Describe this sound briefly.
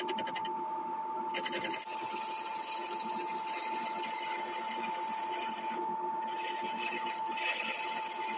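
Wood lathe running with a steady motor whine while a gouge cuts a spinning poplar blank, giving a continuous scraping hiss of the cut.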